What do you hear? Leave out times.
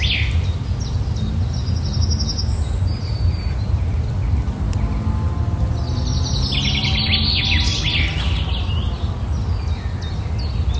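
Woodland birdsong.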